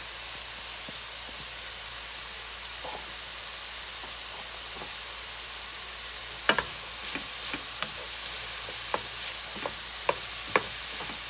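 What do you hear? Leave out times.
Diced zucchini, onion and bell pepper sizzling in hot oil in a frying pan, a steady hiss.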